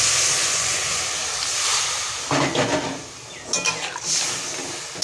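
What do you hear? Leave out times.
Water poured into a hot kadai of frying masala, fish and potatoes, hissing and sizzling as it hits the hot oil.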